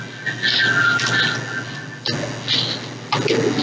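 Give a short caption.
A handful of faint, scattered clicks from computer keyboard keys being pressed while code is edited.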